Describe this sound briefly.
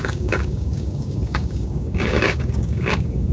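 A person biting into and chewing crispy breaded fried chicken close to the microphone.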